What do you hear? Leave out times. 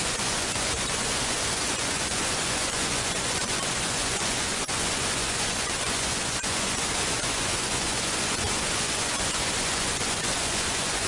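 Steady white noise: an even, unchanging hiss, brightest in the high frequencies.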